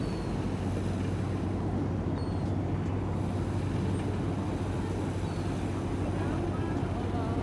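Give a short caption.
Steady low engine hum of a small passenger boat idling at a pier, under indistinct voices and general harbour noise.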